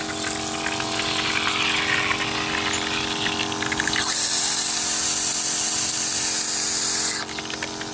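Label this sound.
sprayer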